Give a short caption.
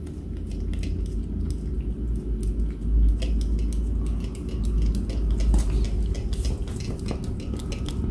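Ragdoll cat licking yogurt off a foil yogurt lid.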